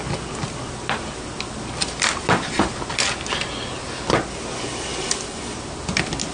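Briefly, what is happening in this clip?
Scattered small clicks and taps of a hex driver and pliers against a small machine screw and locking nut as the screw is snugged down, with a few louder clicks from the tools and hardware being handled.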